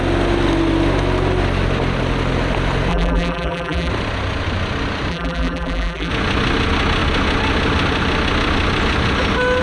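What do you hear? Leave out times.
Off-road 4x4 engines running, their note rising and falling.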